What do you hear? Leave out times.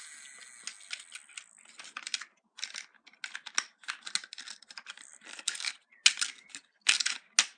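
Hard plastic toy tractor and trailer being handled: irregular clicks and knocks of plastic parts against each other and the table.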